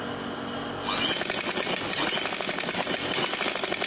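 Domestic sewing machine stitching a pleat into kameez fabric: a fast, even run of needle clicks starting about a second in.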